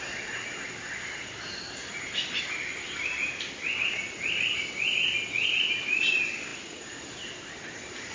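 Tropical jungle ambience: a bird repeats a short rising-and-falling call note about twice a second, growing louder through the middle and then stopping, over a steady faint background of insects.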